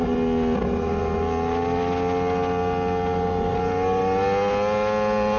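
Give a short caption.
Hero Splendor's single-cylinder engine running under way.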